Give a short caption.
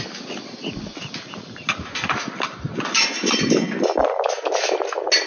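Metal pipe-panel gate being unlatched and swung open.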